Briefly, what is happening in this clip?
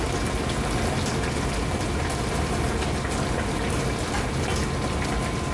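Thick blueberry sauce simmering faintly in a frying pan: a soft, even bubbling with a few faint ticks.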